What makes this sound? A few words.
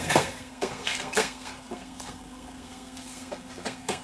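clicks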